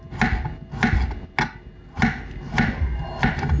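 Kitchen knife chopping peeled fresh ginger on a wooden cutting board: about six crisp chops at an even pace, roughly one every half second or so.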